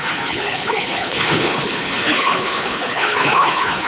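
Pool water splashing and sloshing as people swim, under a steady mix of overlapping voices and shouts from the swimmers, with one sharper noise just over a second in.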